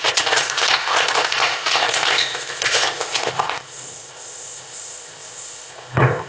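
Clear plastic wrapping crinkling and crackling as it is pulled off a phone box, held close to the microphone, for about four seconds, then quieter rustling and a single soft thump near the end.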